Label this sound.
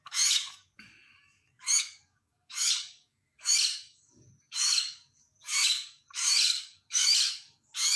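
hill myna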